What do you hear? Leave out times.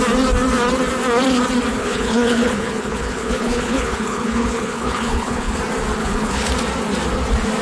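Honeybees buzzing as a steady hum. Bees fly close past the microphone several times, each a brief, louder buzz that bends in pitch.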